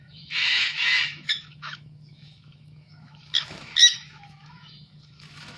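Dusky conure (Aratinga weddellii) calling: a harsh screech lasting nearly a second about half a second in, two short calls after it, then two sharp squawks close together near the four-second mark, the loudest. A low steady hum lies underneath.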